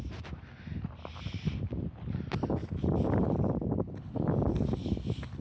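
Wind buffeting a phone's microphone in uneven gusts, loudest in the second half, with footsteps on a dirt and gravel road.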